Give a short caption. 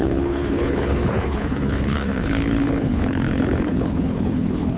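Motorcycle engine under way.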